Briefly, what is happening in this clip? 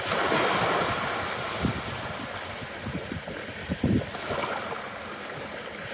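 Small waves lapping and breaking on a sand-and-pebble shore.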